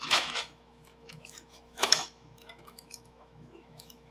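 A person sipping bourbon: two short slurps, near the start and about two seconds in, over a faint steady hum.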